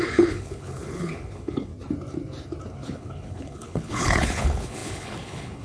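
A dog licking and gnawing at a plastic peanut butter jar, with small wet smacks and clicks, and a louder breathy dog noise about three and a half seconds in.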